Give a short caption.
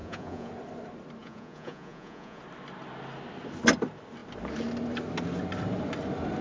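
Car driving, heard from inside the cabin: steady engine and road noise, broken by a few sharp clicks.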